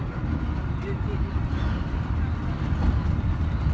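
Interior rumble of a VDL Bova Futura coach on the move: steady low engine and road noise heard from a passenger seat.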